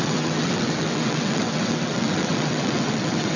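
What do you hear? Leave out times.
Zenair 601 light aircraft's piston engine and propeller running steadily in flight, heard from inside the cockpit as an unchanging drone with airflow noise.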